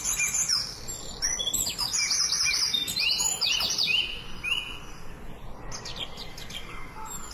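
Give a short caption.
Several songbirds singing: short repeated chirps and fast trilled phrases overlapping one another.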